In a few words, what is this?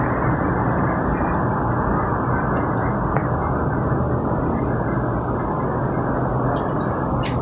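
scissors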